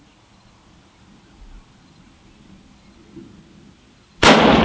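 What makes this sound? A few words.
rifle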